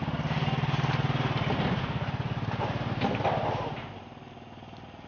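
Small motorbike engine pulling away and riding past close by, then fading off about three and a half seconds in. A short louder clatter sounds about three seconds in.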